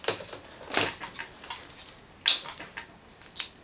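A few light clicks and knocks from handling the plastic chassis of a radio-controlled truck. The loudest knock comes about two and a half seconds in.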